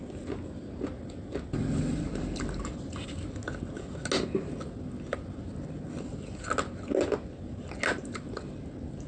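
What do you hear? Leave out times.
A person biting and chewing pieces of baked clay pot coated in a soft white clay paste: irregular crisp crunches, with a few much louder bites scattered through.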